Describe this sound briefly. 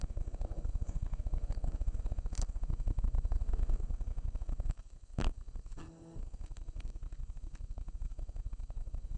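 Rumbling wind and fast rattling picked up by a camera riding along on a mountain bike ride over paved village streets.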